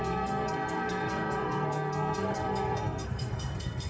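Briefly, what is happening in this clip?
Freight train led by a GE C40-8W diesel-electric locomotive rumbling toward a grade crossing, sounding its air horn in the crossing pattern. There are two long blasts.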